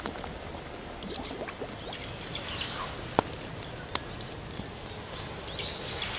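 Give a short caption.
A few sparse small clicks and crackles over a quiet outdoor background.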